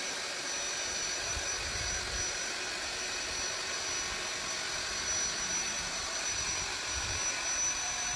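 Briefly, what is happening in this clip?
Handheld corded electric air pump running steadily with a high whine as it inflates an inflatable pool's inner chamber.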